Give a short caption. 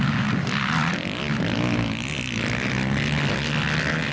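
Several racing quad bikes' engines running hard, rising and falling in pitch as they rev and shift.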